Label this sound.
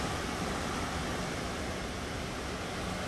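wind and rain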